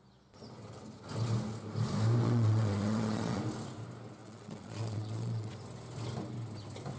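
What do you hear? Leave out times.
Datsun 1200's engine running, revved up and let fall back to idle several times over.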